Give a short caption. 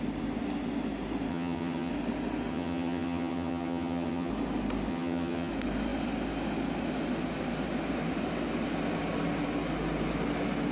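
JCB backhoe loader's diesel engine running under load while the front bucket pushes and carries soil, growing louder as the machine comes closer.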